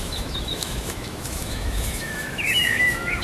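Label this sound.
bird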